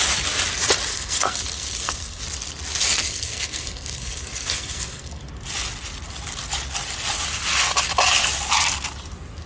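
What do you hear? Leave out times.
Cats crunching dry kibble.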